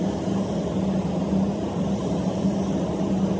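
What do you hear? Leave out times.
Automotive paint spray gun hissing steadily as paint is sprayed onto a car door, over a steady low hum.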